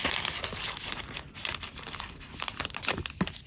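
Thin printed paper crinkling and rustling as hands unfold and handle small folded paper pockets, a dense run of crackles with a sharper crack near the end.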